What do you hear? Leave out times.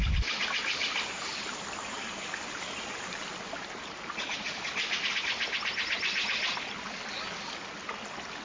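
Forest ambience.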